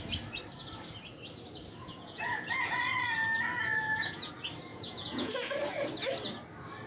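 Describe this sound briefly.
Chicks peeping steadily in many short, high peeps.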